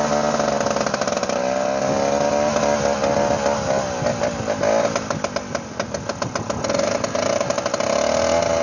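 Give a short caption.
Engine of an SK-6 Kolos combine running just after a full overhaul of its SMD-62 diesel, its speed rising and falling again and again.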